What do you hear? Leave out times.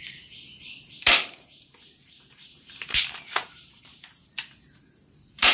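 Sharp plastic clicks and knocks as plastic toy guns and a toy jeep are handled.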